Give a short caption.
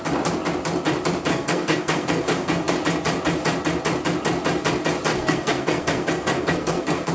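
CNY portable embroidery machine stitching in a fast, even rhythm of needle strokes while its hoop carries the fabric, on a test run after its power supply was replaced.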